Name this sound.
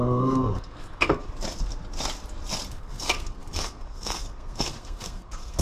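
frying potatoes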